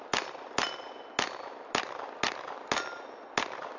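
A 10mm Kriss Vector fired semi-automatically: seven shots at about two a second, steady and evenly spaced. Several hits are followed by a brief ring of steel targets.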